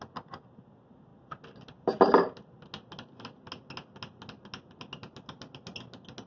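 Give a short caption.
Light mechanical clicking from a benchtop milling machine.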